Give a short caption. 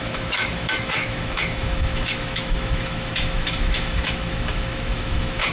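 Scattered light clicks and taps of hand tools and bracket hardware against an aluminium antenna mast as it is clamped in place, uneven in spacing.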